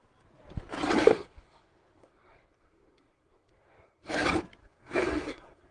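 Finned metal stator housing of a 3 kW three-phase motor scraping on a wooden stand as it is shifted and turned: one scrape about a second in, then two close together near the end.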